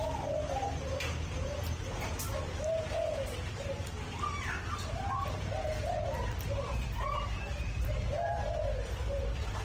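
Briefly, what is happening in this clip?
Birds calling in the background: short cooing calls that rise and fall, repeated in clusters, over a low steady rumble.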